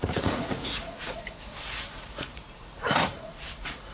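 Handling noise: a few light knocks and clicks in the first second, then one short, louder rustle-like knock about three seconds in.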